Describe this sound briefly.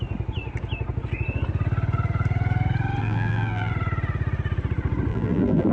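A small motorcycle engine running close by at low speed, its exhaust pulsing steadily.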